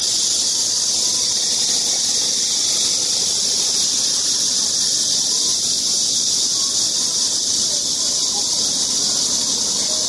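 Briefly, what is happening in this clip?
A steady high hiss over faint, indistinct background voices.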